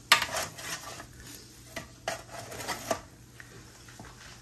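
Dishes and cutlery clattering: a sharp clack about a third of a second in, then a few more clinks and knocks around two to three seconds in.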